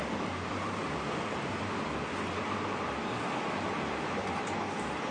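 Nishitetsu limited express electric train running at speed, heard from inside the passenger car: a steady running noise with a low, pulsing rumble.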